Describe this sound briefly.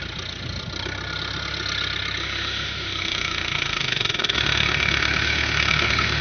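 Massey Ferguson tractor's diesel engine running steadily as it drives with a front loader, growing louder as it comes closer.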